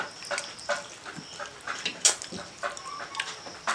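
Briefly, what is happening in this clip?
Eating sounds: rice and chicken curry eaten by hand from metal plates, with many quick wet mouth clicks and smacks and fingers working the food on the plates. Short wavering animal calls sound from the background now and then.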